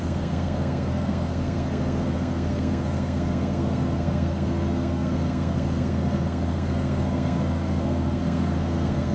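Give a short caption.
Cummins ISBe5-225B diesel engine of an Alexander Dennis Enviro200 Dart 10.4m bus running steadily at an even pitch.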